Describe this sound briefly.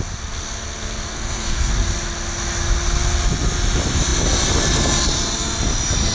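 Align T-Rex 500 electric radio-controlled helicopter flying at a distance.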